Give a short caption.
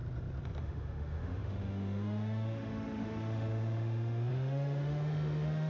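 Snowmobile engine running while riding.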